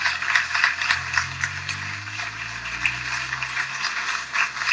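Steady applause from the audience and the panel, many hands clapping at once.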